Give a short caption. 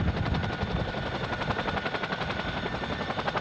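CH-47 Chinook helicopter flying away, its tandem rotors giving a rapid, even beat.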